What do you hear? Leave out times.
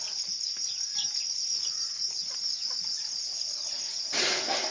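Hundreds of farmed crickets chirping together in a dense, steady, high-pitched chorus.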